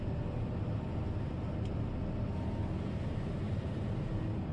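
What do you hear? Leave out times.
John Deere 7530 tractor's six-cylinder diesel engine running steadily under load, heard from inside the cab while it pushes snow with a front plow. A few faint steady whines sit above the rumble.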